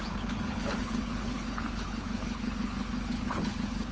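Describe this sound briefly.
Tractor engine idling steadily, with a few faint clicks and knocks scattered over it.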